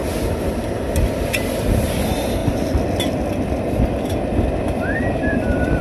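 A remote-canister camping gas stove burning with a steady rush of flame. A few light clicks come as a steel mug is set on the burner, and near the end a faint whistle rises and falls.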